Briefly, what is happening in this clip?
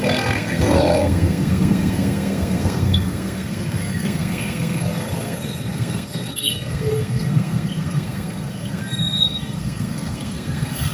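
Street traffic: motorcycles, scooters and cars driving past, with a steady low engine rumble.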